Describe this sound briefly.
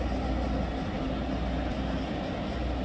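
Steady loud rumble of heavy road vehicles.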